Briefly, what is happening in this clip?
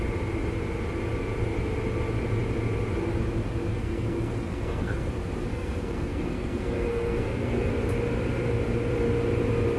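Tokyu 8590 series chopper-controlled electric train heard from inside a motor car in a subway tunnel.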